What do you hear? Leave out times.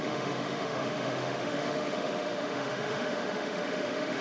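RC model wheel loader with its engine running steadily, shifting slightly in pitch and level as it drives and works.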